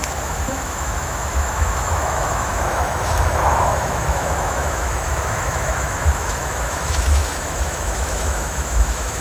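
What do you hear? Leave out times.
Insects droning in one steady high-pitched band.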